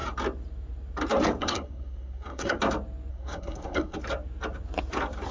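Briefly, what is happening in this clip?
Light metallic clicks, taps and scrapes of hand tools and small hardware being worked at a pickup's headlight mounting, over a steady low hum.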